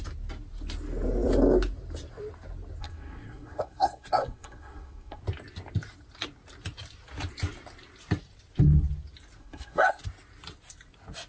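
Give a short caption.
Pitbull puppies giving a few short, high whimpers and squeaks, with light scuffling clicks as they shift about.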